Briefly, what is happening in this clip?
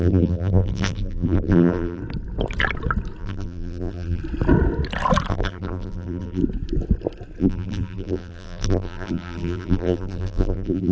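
Underwater water noise.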